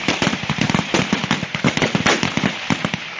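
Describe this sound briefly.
Many rifles firing along a firing line.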